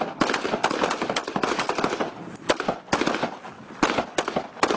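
M16-pattern service rifles firing from several shooters at once: a rapid, uneven string of single shots that stops about four and a half seconds in.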